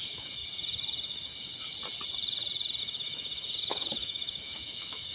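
Steady chorus of calling insects: a continuous high buzzing trill with a second trill above it that pulses several times a second. A few faint, brief low sounds come through now and then.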